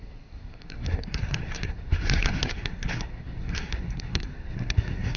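Storm wind buffeting the microphone, with a rushing noise that swells about two seconds in. Many sharp ticks from drops striking the camera are scattered through it.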